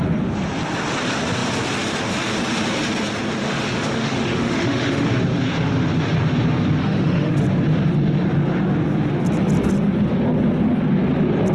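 Chengdu J-10 jet fighters flying over in a four-ship formation, their jet engines making a loud, continuous rushing noise. A hiss is strongest in the first half, and a deeper rumble builds toward the end.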